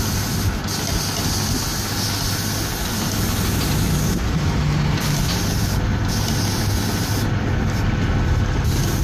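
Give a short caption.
Electric hair clipper running steadily with a hiss.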